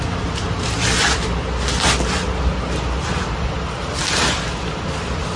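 Bubble wrap and a cardboard box being handled: plastic rustling and crinkling as the box is pulled out of its wrapping, with three louder swishes.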